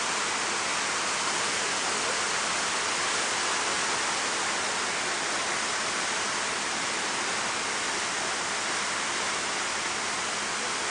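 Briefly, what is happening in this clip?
Steady rushing of seawater churned up by the car ferry's propellers as it pulls away from the quay, with a faint low hum underneath.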